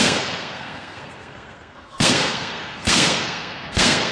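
Four rifle shots from an M1 Garand firing .30-06 ball ammunition: one shot, then about two seconds later three more, just under a second apart, each followed by a long fading echo.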